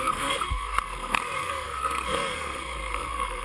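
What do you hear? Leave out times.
Dirt bike engine heard from on board, revving up and down over and over as the rider accelerates and backs off along the trail.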